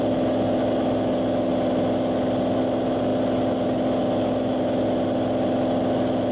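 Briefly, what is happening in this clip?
Cirrus SR22's six-cylinder engine and propeller drone heard inside the cabin in cruise flight at about 74% power.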